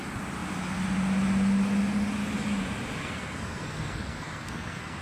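A road vehicle passes close by over street traffic noise, its steady low hum swelling to a peak about one and a half seconds in and fading out a second later.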